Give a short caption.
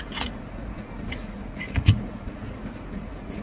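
Small metal parts being handled and fitted together: a steel rod, clamp and brass fitting clicking and scraping against each other in light, scattered ticks.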